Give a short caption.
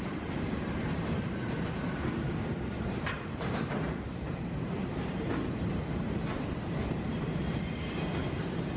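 Quarry train's hopper wagons rolling past in a steady rumble.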